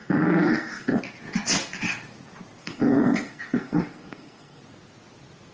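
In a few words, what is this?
dog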